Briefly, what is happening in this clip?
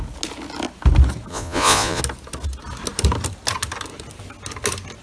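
Hands handling a wooden-cased radio alarm clock.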